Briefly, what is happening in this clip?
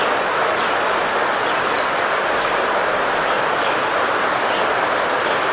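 Rainforest ambience: a stream rushing steadily under birdsong.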